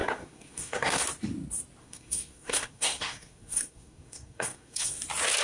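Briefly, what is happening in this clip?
Hymnal pages being turned: a string of short, crisp paper rustles at an irregular pace.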